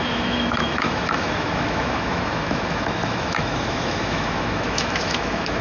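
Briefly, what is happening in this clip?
Handling noise of a hard plastic lunchbox: scattered sharp clicks and taps.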